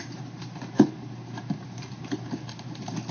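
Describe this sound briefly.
Cardboard laptop box and its packing being opened by hand: scattered clicks, taps and scrapes of cardboard.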